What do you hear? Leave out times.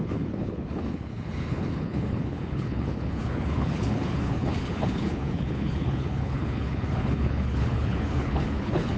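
Loaded double-stack container well cars of a long freight train rolling past: a steady low rumble of steel wheels on rail, with scattered knocks over the rail joints and a faint high wheel squeal now and then.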